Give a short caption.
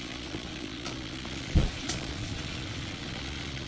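Marinated meat sizzling as it fries in a pan: a steady hiss.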